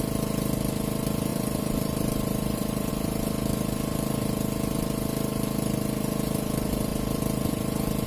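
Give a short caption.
Engine aboard an outrigger fishing boat running steadily at an unchanging speed.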